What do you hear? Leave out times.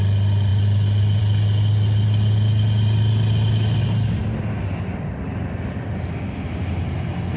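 Turbocharged VW 1.9 L ALH TDI four-cylinder diesel at full throttle under hard acceleration, heard from inside the cab with the turbo on boost.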